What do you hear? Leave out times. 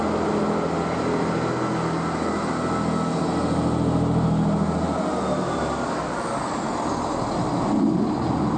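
Two-car Class 158 diesel multiple unit pulling away, its underfloor diesel engines running under power with a high whine over them, loudest as the coach passes.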